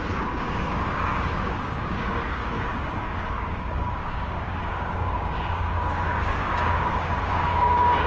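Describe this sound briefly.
Interstate highway traffic heard from the roadside: a steady hum of distant vehicles.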